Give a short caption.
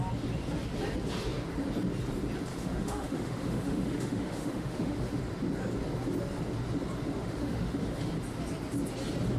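Inside a 1982 Comet IIM passenger coach moving at speed: steady rumble of the wheels running on the rails, with scattered sharp clicks and a steady hum that comes and goes.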